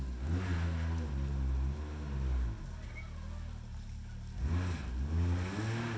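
Can-Am Maverick X3 side-by-side's three-cylinder turbo engine revving up and down under load as it crawls over rocks, in two spells of throttle with a lower, steadier stretch about halfway through.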